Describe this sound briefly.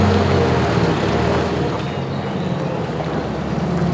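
Farm loader tractor's diesel engine running steadily, its pitch shifting slightly now and then.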